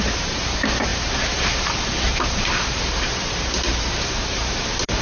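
A few scattered light clicks and taps over a low steady hum.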